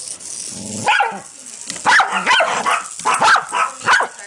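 Dogs barking at a Hexbug robotic toy: one bark about half a second in, then a quick run of sharp barks, and a brief low growl near the end.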